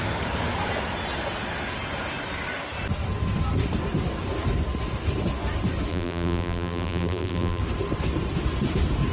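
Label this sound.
train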